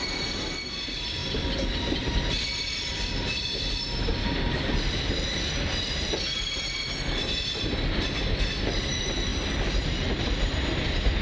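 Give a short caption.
Steel wheel flanges of a passenger train squealing on a curve, several high tones that shift and come and go, over the steady rumble and clatter of the moving cars.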